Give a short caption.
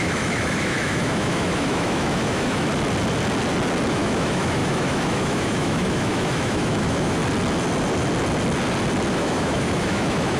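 HobbyZone Super Cub's electric motor and propeller running right beside the onboard microphone, with air rushing past.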